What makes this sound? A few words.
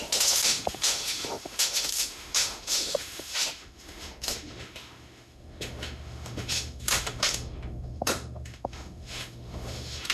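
lizard claws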